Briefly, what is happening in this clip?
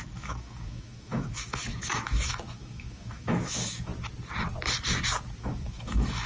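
Paperboard packaging of an Apple Polishing Cloth being handled and opened by hand: irregular rustling, sliding and scraping of cardboard with occasional light taps.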